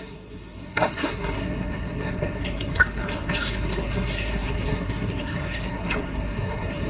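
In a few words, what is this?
pouring water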